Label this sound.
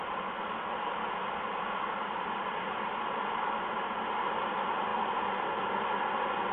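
hiss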